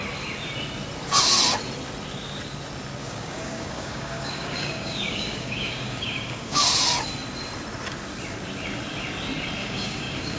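An owlet hissing twice, each hiss about half a second long, about one and a half seconds in and again about seven seconds in. Faint chirping of other birds runs in the background.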